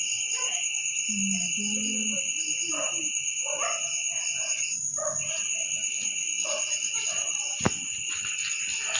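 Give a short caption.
Night-time chorus of crickets, a steady high-pitched trilling at two pitches, with a few faint scattered sounds lower down.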